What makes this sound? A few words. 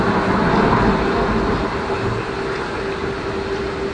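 hum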